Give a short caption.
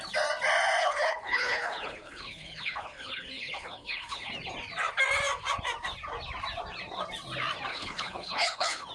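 A flock of Aseel chickens clucking and calling continuously while feeding.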